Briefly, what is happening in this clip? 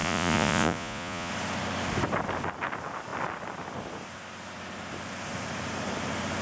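Wind buffeting the microphone in gusts over a steady low machinery hum.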